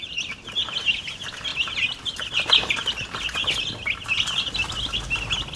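Brood of Cornish Cross and White Leghorn chicks peeping nonstop, a dense chorus of short high chirps, as they crowd a freshly filled feeder at feeding time, with a few light clicks among them.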